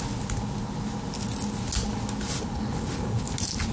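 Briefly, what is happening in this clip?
Close-up handling of a Victorinox Swiss Army knife: scattered small clicks, scrapes and tearing rustles as fingers pick at and peel black tape off a screwdriver bit.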